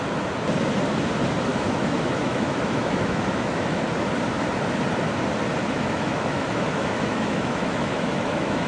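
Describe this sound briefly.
Ocean waves breaking in heavy shore-break surf, a steady rushing wash of water noise that shifts abruptly in tone a few times.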